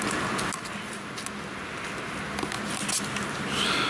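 A few faint, sharp clicks and ticks, scattered and irregular, over a quiet outdoor background hiss.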